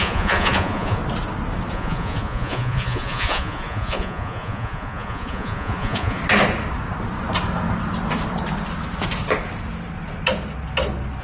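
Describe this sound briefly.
Scattered clicks and knocks of a pickup truck's grille being handled and fastened into place, over a steady low hum.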